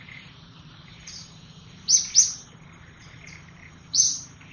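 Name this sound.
bird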